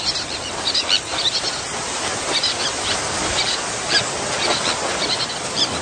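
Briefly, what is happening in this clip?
A busy breeding colony of pied avocets and terns calling: many short, high calls overlapping at irregular intervals over a steady outdoor hiss.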